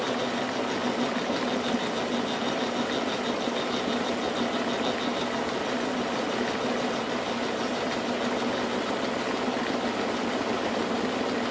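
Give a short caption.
Old milling machine running steadily under a cut in metal, its motor and gearing making a constant hum.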